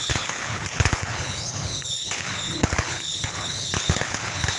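Firecrackers going off in quick, irregular bangs, loud and dense throughout.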